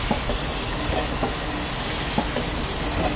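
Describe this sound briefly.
A reversible steam engine running on compressed air: a steady hiss of exhausting air with regular pulses from the cylinders and light clicks from the valve gear.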